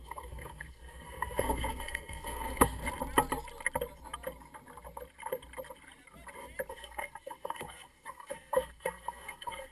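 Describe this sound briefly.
Small sailing dinghy under way: water sloshing and splashing against the hull, with scattered light knocks.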